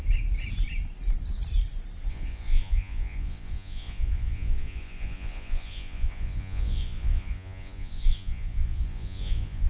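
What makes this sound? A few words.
bird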